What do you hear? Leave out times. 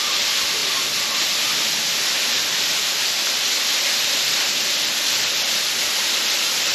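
Steady rush of water spilling down through rocks in a mountain stream, an even hiss that does not change.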